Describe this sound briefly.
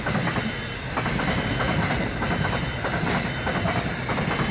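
Container freight train passing at close range.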